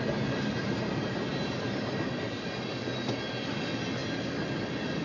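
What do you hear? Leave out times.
Freight train of tank cars rolling along the track, heard from inside a car driving alongside it.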